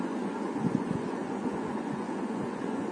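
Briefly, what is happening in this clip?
Steady, even background hiss of room noise with no voice.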